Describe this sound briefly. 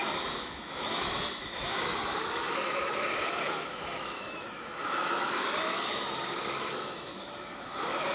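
Radio-controlled tipper truck driving over gravel in about seven bursts of throttle, its drive rising and falling in pitch with each burst.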